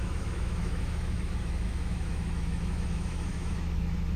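2015 Ram ProMaster City's 2.4-litre four-cylinder engine idling steadily, heard from inside the cab.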